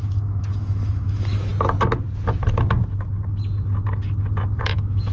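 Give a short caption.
Clicks, knocks and rattles of hands working a plastic electrical box on a galvanized sheet-metal panel.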